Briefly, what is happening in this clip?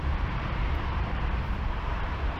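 Strong gusty wind rumbling and buffeting on the microphone, over a steady rush of distant jet engine noise from an airliner on final approach.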